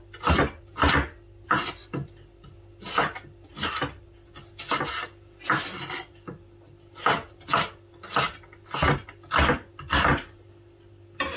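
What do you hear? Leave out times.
Chef's knife slicing bell peppers on a wooden cutting board: a long run of irregular knife taps on the board.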